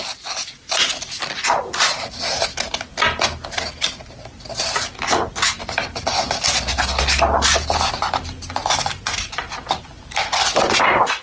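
Paper pages of a paperback colouring book being turned one after another, each flip a short rustle. About 11 seconds in come the two loudest slaps, as the book is closed.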